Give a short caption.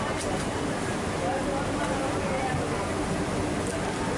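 Steady loud noise of a garment factory floor, machinery and air running continuously, with indistinct voices talking in the background.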